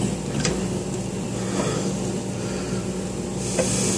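A few faint clicks and taps as the pump head of a Corsair H60 liquid CPU cooler is worked by hand into its mounting bracket, over a low steady hum.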